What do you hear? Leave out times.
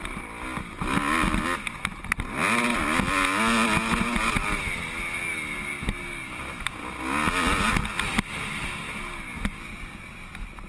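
Dirt bike engine revving up and down through the gears while being ridden, heard from the rider's helmet camera.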